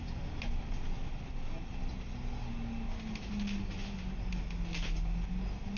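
A bus engine running, heard from inside the passenger cabin: a deep rumble and an engine hum that wavers in pitch as the bus moves slowly. A few short rattles or clicks sound over it.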